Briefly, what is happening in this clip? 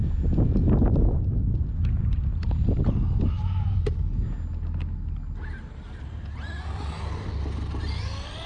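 Radio-controlled car driving fast on asphalt, heard close up from low on the ground.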